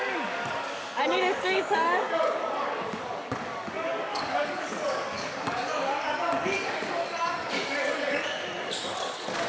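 Indoor basketball play: a basketball bouncing on the court, sneakers squeaking, and players' and onlookers' voices calling out.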